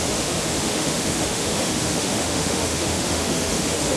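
Steady rush of flowing water, an even hiss with no breaks or changes.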